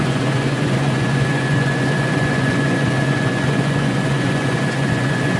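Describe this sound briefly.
Helicopter engine and rotor noise heard from inside the cabin in flight: a steady drone with a constant high whine.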